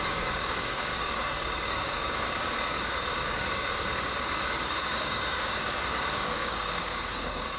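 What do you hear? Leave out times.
Homecraft table saw running.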